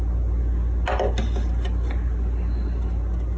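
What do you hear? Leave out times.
Steady low hum from a powered-up Monoprice MP Select Mini V2 3D printer, broken by sharp clicks.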